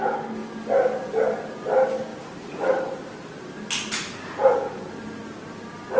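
A dog barking repeatedly in short barks at uneven intervals. There are two sharp clicks about three and a half seconds in.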